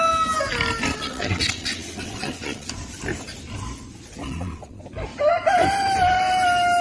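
A rooster crowing. One long crow trails off just under a second in, and a second long crow starts about five and a half seconds in, holding one pitch and then falling off. Low rustling and shuffling fill the gap between.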